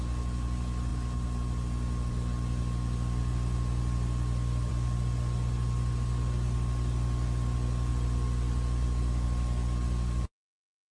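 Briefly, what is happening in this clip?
Steady electrical hum and hiss from an old videotape broadcast recording, with a faint steady high tone, and no commentary.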